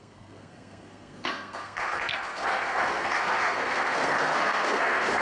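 A single sharp click of a snooker cue tip striking the cue ball, then audience applause for the retaken escape shot after a foul and a miss.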